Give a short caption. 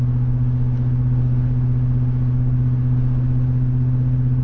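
Pickup truck's exhaust heard inside the cab at a steady highway cruise: a loud, constant low hum over road noise, with no change in pitch. The exhaust runs nearly straight through a Roush muffler that gives little muffling, so the hum builds up pressure in the cabin.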